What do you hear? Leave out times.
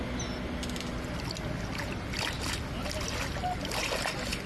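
Water sloshing and splashing as a hand-held reed fishing trap is worked down into shallow pond water by a wading man.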